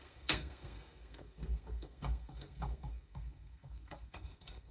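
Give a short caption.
Hand tools clicking, scraping and knocking against a chainsaw's metal housing while screws are worked with a T-handle hex key.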